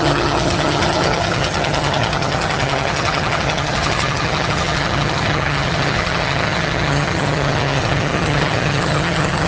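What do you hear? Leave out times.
Engines of several old farm tractors running as they drive past one after another, their pitch sliding up and down as each one goes by.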